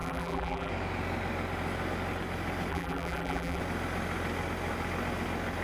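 Heavy truck engine idling steadily, a constant low hum with no change in speed.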